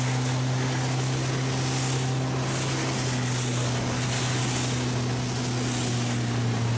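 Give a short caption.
Motorboat engine running steadily, with wind and rushing water around it.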